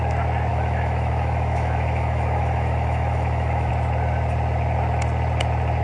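A steady, unchanging low mechanical hum, with a couple of faint clicks about five and a half seconds in.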